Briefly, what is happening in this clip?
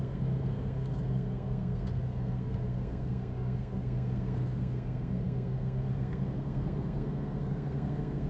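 Mini excavator's diesel engine running loudly, heard from inside the cab.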